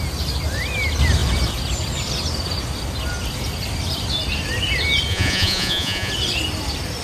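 Small birds chirping and singing, with short high notes scattered through and busier in the second half, over a steady low rumble of background noise.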